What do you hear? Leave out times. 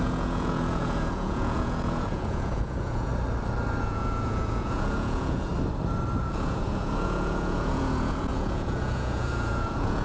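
625 cc CFMOTO ATV engine running as the quad rides through snow, its pitch rising and falling with the throttle, with a higher whine that glides up and down over the engine note.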